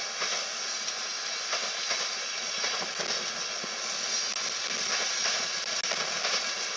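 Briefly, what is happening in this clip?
East Coast Mk4 passenger coaches rolling along the platform: a steady hiss of wheels on rail, broken by irregular clicks as the wheels cross rail joints.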